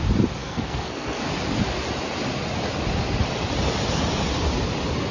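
Sea waves surging and breaking at the shore in a steady wash of surf, with wind rumbling on the microphone, heaviest in the first half second.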